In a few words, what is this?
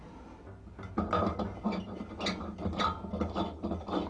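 light bulb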